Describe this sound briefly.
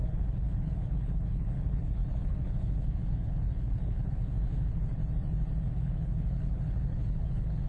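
Steady, loud low rumble of a large ferry's engines heard from the open deck at sea.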